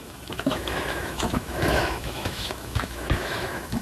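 Oracle cards being laid down one by one on a cloth-covered table: soft slides and light taps, with a sharper tap a little after three seconds in.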